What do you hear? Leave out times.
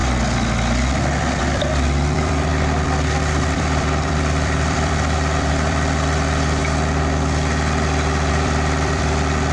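Heavy diesel engine running loud and close.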